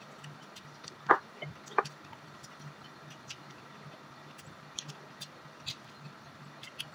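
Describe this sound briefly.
Eating sounds of fried chicken and rice eaten by hand: chewing and scattered small crunches and mouth clicks.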